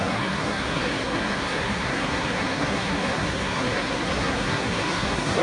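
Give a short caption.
Steady rush of ocean surf breaking on the beach.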